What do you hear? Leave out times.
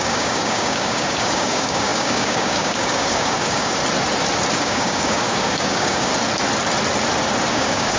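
Steady rain falling: an even hiss with scattered sharper drop ticks throughout.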